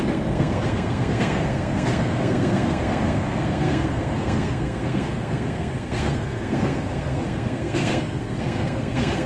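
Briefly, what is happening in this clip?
Hankyu 7000 series electric train running, heard from inside the car: a steady rumble of wheels on rail, broken by irregular clicks of the wheels over rail joints.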